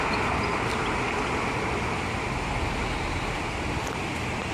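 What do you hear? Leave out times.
Outdoor ambient noise.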